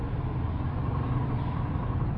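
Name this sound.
machinery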